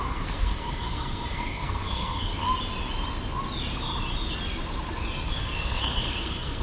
水上巷, 埔里鎮桃米里, Nantou County - early morning
Bird sounds, Crowing sounds, Morning road in the mountains